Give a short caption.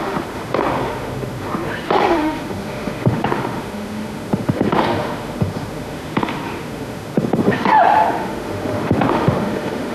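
Tennis rallies on a grass court.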